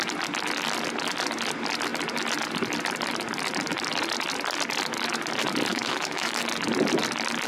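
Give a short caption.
Rain falling steadily, with a dense patter of individual drops close by, over a steady low hum.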